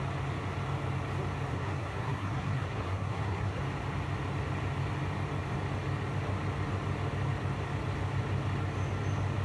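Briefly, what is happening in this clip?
Kanto Railway Joso Line diesel railcar arriving at the platform.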